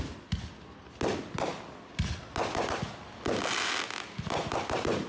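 Fireworks display: a quick run of sharp bangs, more than a dozen and some in close succession, with a spell of crackling near the middle.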